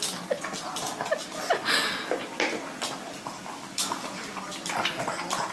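A pug eating dry kibble off a carpet: faint, irregular crunches and clicks with short snuffles through the nose.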